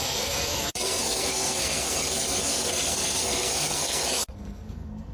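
Steady hiss of running water that cuts off suddenly about four seconds in, leaving a much quieter low hum.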